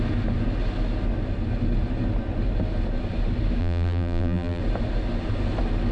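Steady rush of airflow over an ASW27 glider's canopy and fuselage, heard inside the cockpit as a loud, even low rumble with a few faint ticks.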